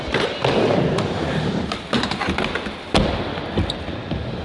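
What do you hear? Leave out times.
Skateboard wheels rolling over a wooden ramp surface, broken by sharp clacks of the board popping, landing and striking a ledge.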